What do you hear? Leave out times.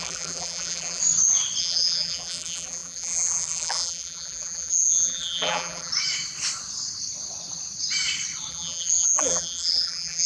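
Steady high-pitched chirring of insects such as crickets or cicadas, dotted with short high chirps, and a number of brief louder sounds scattered through it.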